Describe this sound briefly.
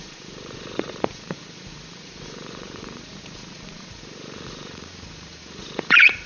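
Scottish Straight cat purring steadily.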